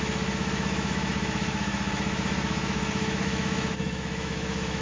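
Mini excavator's small engine idling steadily after a test run of the repaired hydraulic controls, its firing pulses even.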